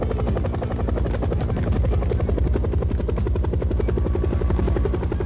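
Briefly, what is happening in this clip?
Helicopter rotor chopping in a steady, rapid beat.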